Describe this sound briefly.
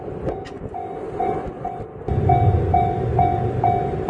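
A JR Kyushu electric commuter train passes close by, its wheels clicking rhythmically over the rail joints.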